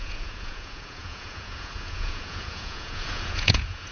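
Whitewater rapids rushing loudly around a raft, with wind and water buffeting the camera microphone. A single sharp thump lands near the end.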